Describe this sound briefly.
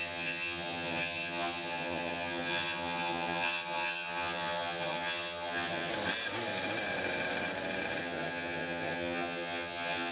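Small two-stroke petrol engines of large-scale RC cars running together, revving up and down over and over as the cars are driven.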